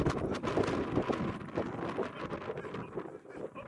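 Wind buffeting the microphone, with a patter of quick footfalls and scuffs of cleats on artificial turf. It is busiest for the first two seconds or so, then thins out.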